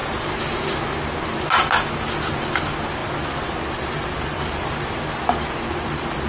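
Hard plastic toy pieces clicking as they are handled: two sharp clicks close together about one and a half seconds in, then a couple of fainter ones.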